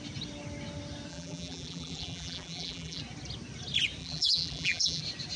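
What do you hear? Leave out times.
Small birds chirping with short, sharp calls.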